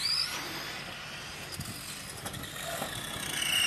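Two radio-controlled cars driving on a concrete driveway, their motors giving a high whine that rises in pitch as they speed up. The whine is brief at the start, fades, then builds and grows louder near the end.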